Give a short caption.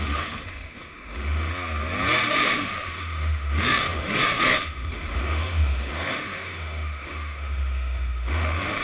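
Enduro dirt bike engine revving up and down over and over as the throttle is worked on a steep rocky climb, heard from the rider's helmet, with a few sharp knocks.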